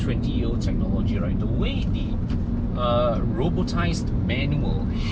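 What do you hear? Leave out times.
Alfa Romeo 156 heard from inside its cabin while being driven: a steady low drone of engine and road noise, running smoothly.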